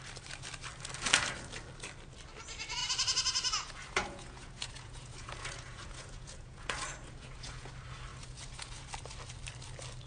Sasino, at gamekeeper's gate - little goat
three little goats ran up the the gate and started chewing on oak tree leaves.
województwo pomorskie, Polska, 28 June, ~18:00